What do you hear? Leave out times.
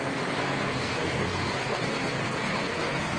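Heavy rain pouring down as a steady, dense hiss.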